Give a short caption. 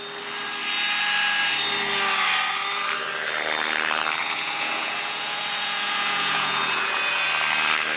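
Stretched MSH Protos electric RC helicopter in flight: the whoosh of its 470 mm main rotor blades over a steady whine, swelling and fading as the helicopter moves about.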